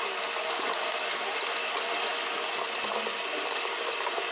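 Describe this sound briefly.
Kitchen knife cutting raw chicken breast on a bamboo cutting board: many small, irregular clicks of the blade against the wood over a faint steady hiss.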